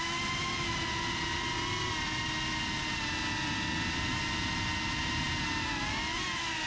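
FPV racing quadcopter's motors and propellers whining, a steady pitch that dips briefly at the start and wavers near the end as the throttle changes, over a rushing noise.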